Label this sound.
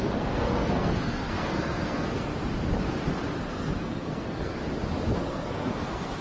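ocean surf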